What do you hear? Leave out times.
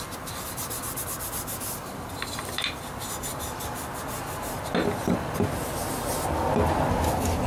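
A cloth rubbing mineral oil into a small wooden walnut toy, in quick repeated scratchy strokes.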